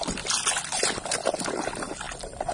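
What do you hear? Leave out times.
Water splashing and sloshing irregularly as a plastic toy car is rubbed and swished back and forth by hand in shallow water.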